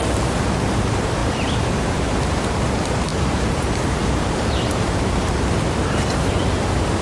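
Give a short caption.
Outdoor ambience.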